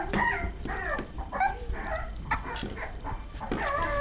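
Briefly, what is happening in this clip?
Six-week-old Cavalier King Charles Spaniel puppies giving short high-pitched yips and whines as they play.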